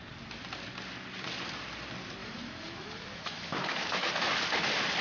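A big linden tree cracking as its trunk gives way, then coming down. A little past halfway its crown crashes through the neighbouring branches in a sudden loud rush of snapping and breaking wood.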